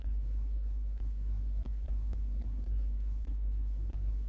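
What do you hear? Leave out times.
Steady low electrical hum picked up in the recording, with faint irregular clicks scattered through it.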